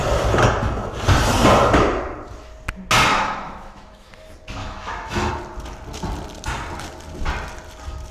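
Steel shelf supports being handled and fitted into the frame of a black steel boltless shelving rack: metal clattering and scraping with knocks, the loudest a sharp knock about two and a half seconds in.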